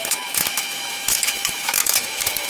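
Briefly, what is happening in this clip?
Irregular clatter and knocks of metal tools and car body parts being lifted out of a car's boot and set about the rear of the car, over a faint steady whine.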